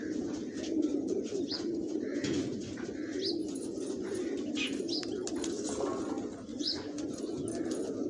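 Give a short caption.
A flock of fancy domestic pigeons cooing continuously, many birds overlapping into one steady low sound, with short high chirps scattered throughout.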